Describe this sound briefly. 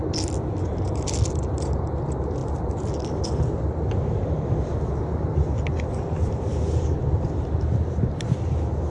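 Steady low rumble of wind buffeting the microphone, with scattered light clicks and rattles from a spinning rod and reel being handled.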